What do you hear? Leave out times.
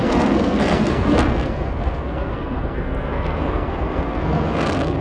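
Eurofighter Typhoon's twin turbofan jet engines at display power with afterburners lit: loud continuous jet noise, rough with frequent crackles, as the fighter flies its display overhead.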